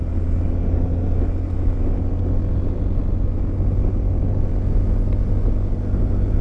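Motorcycle engine running at highway speed, a steady low hum under an even rush of wind noise over the camera microphone.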